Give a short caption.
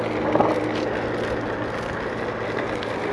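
Onewheel XR electric board being ridden: the hub motor hums steadily over the rolling noise of the tyre.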